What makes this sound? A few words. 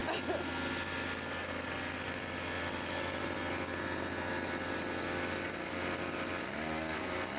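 gas scooter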